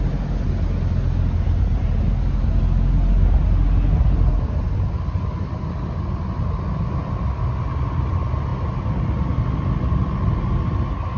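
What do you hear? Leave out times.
Diesel boat engines running steadily as cargo boats pass close by.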